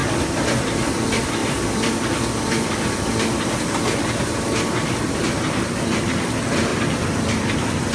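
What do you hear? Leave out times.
LH-800E automatic die-cutting machine running: continuous fast mechanical clatter over a steady hiss of air.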